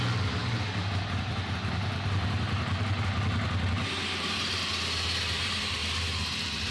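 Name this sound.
motorcycle engine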